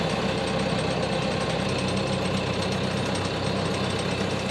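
Sailboat's inboard diesel engine running steadily under way, an even low drone with no change in speed.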